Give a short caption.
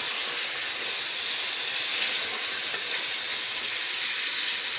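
Mutton pieces frying in hot oil with onions and garlic in an aluminium pot.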